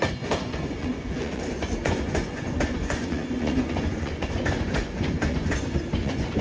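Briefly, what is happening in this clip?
A train running on the track, with a continuous rumble of wheels on rail.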